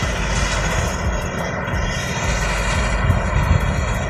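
Steady drone of an engine running at a constant speed, an even hum with no change in pitch.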